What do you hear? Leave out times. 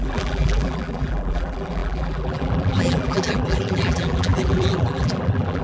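Steady low rumble of a car driving, heard from inside the cabin.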